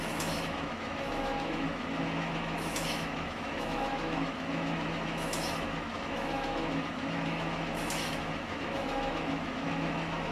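Värnamo metal shaper running, its ram stroking back and forth as a carbide insert takes a final finishing pass at the finest feed across the hardened face of an anvil. A steady motor hum, with a sharp clatter repeating about every two and a half seconds, once per stroke of the ram.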